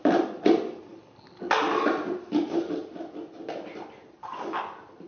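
Hard plastic toys knocking and clattering against each other and the tiled floor, several sharp knocks with some scraping in between.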